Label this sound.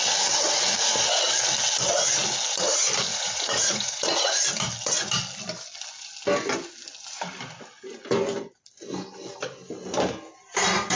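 sizzling oil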